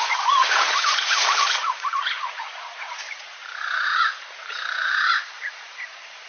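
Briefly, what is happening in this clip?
Birds calling in the tree canopy: short whistled calls over a hissy forest background.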